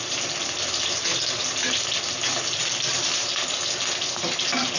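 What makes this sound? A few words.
frying food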